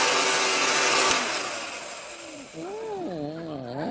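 A loud rushing blast of noise that drops about a second in and fades away, then a man's voice making drawn-out, wordless sounds that glide up and down in pitch near the end.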